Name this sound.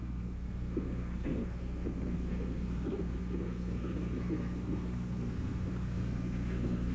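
engine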